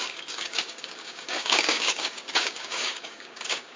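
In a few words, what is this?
aluminium foil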